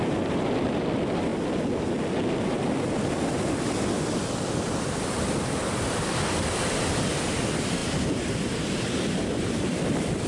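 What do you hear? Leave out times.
Sea surf breaking offshore and washing up a sandy beach: a steady rush of water that swells and eases gently as the waves come in.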